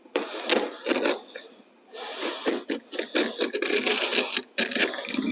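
Carpet being handled and sliced with a carpet knife: quiet, irregular scratchy rasps and rustles of the woven carpet backing, in several bouts.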